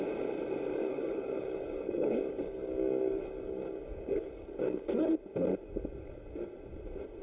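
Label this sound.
radio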